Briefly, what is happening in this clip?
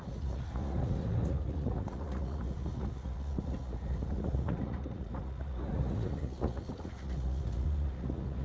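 Wind buffeting the microphone over a fishing boat's running engine and the wash of the sea, with a few short crackles.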